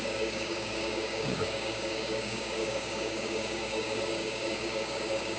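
A fan whirring steadily, with a low hum under a soft hiss.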